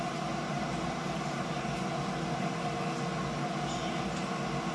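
A steady hum with a constant hiss, holding several fixed tones and a low rumble that do not change, and a few faint soft ticks.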